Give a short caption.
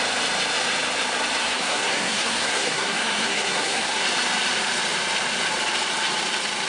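Eurocopter EC135 air-ambulance helicopter lifting off and climbing away, its turbines and rotors running steadily at flight power: a constant whine of several tones over the rotor noise.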